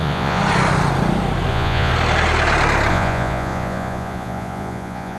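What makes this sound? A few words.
motor vehicle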